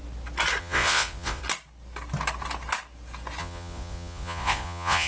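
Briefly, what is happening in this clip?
Sharp plastic clicks and clacks of an RCA personal cassette player being handled: a cassette snapped into its door and the transport keys pressed again and again.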